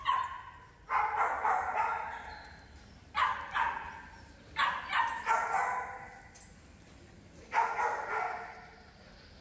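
Dogs barking in a series of loud barks in clusters, the barks echoing off the tiled kennel room.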